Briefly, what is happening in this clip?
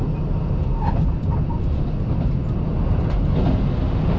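KiHa 85 diesel railcar under way, heard from inside the passenger car: the steady rumble of its Cummins diesel engines and wheels on the rails.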